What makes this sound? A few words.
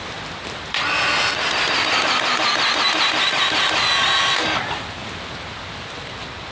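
PEX expander tool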